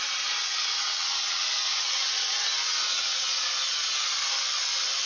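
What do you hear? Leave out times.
Angle grinder spinning up and grinding into the van's sheet-metal body with a loud, steady grinding noise.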